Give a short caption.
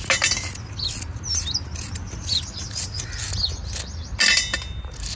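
Dried coconut (copra) being sliced by hand with a small knife over a steel plate, with about six sharp metallic clinks as pieces drop or the blade touches the plate. Birds chirp faintly in the background.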